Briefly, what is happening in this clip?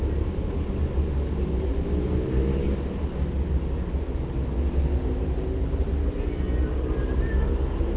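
City street traffic: a steady rumble of engines.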